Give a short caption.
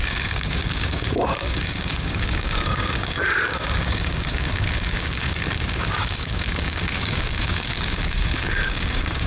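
Thick steak sizzling in a skillet set on a wood campfire, with the fire crackling in scattered small pops.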